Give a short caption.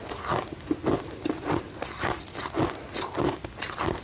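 Close-miked crunching and chewing of ice in the mouth.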